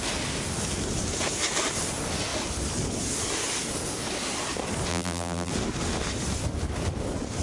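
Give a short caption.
Steady rushing wind noise on a moving camera's microphone, mixed with the hiss of snow sliding under the rider who is filming.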